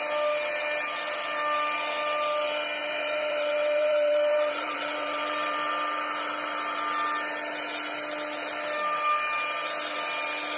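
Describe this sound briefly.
CNC wood router's spindle cutting a carved scroll pattern into a wooden board, with its dust extraction drawing air: a steady whine and hiss, with higher tones that come and go as the cutter moves, and a few brief louder swells.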